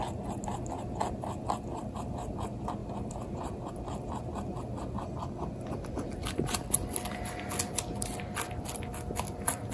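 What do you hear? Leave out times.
A rabbit crunching and chewing baby carrots: a fast run of small crisp crunches that comes in louder bursts now and then.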